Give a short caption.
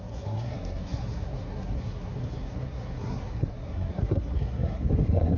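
Car driving slowly, heard from inside the cabin: a steady engine hum.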